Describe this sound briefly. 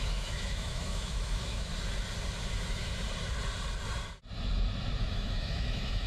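Antonov An-124-100's four Lotarev D-18T turbofan engines running steadily with a whine of several tones as the aircraft taxis onto the runway.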